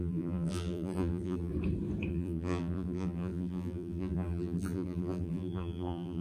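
Close-up chewing and mouth sounds of a person eating rice with curry, with small clicks and squishes of fingers mixing rice on a plate, over a steady low hum.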